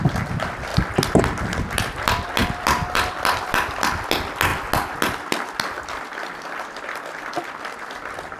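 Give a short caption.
Audience applauding.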